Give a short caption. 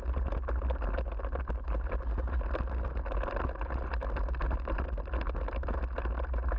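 Dryland dog rig rolling fast over a rough grass track, its wheels and frame rattling continuously, over a steady low wind rumble on the handlebar camera's microphone.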